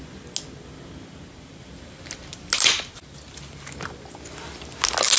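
Clear glitter slime crackling and popping as it is pressed and squeezed by hand. A short crackle comes about three seconds in, then a louder run of crackles near the end.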